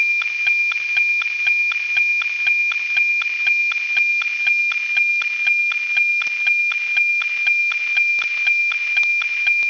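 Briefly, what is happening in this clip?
NOAA 19 weather satellite's analog picture-transmission (APT) signal as received by radio.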